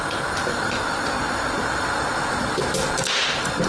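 Kitchen knife cutting a carrot on a plastic cutting board: a few light knocks of the blade on the board, most of them about three seconds in, over a steady background hiss.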